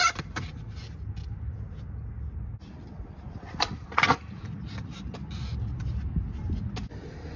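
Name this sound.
skateboard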